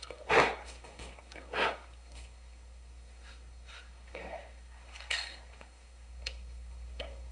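Two strokes of a hand file cutting the tang slot in a knife guard held in a vise, about a half and one and a half seconds in. They are followed by a few light metallic clinks and taps, one with a short ring.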